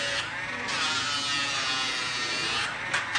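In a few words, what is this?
nail grinder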